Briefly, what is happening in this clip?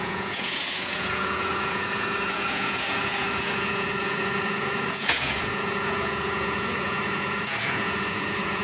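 Hydraulic sheet-metal shearing machine running: its power pack gives a steady, multi-toned motor-and-pump hum, and a few sharp knocks sound during the run.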